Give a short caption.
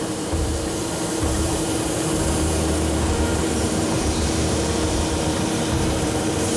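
Woodturning lathe running while sandpaper is pressed against a spinning wooden kokeshi doll piece to polish it: a steady motor hum under an even hiss of sanding.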